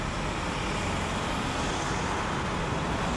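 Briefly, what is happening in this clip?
Steady road traffic noise, an even rush without distinct passes or horns.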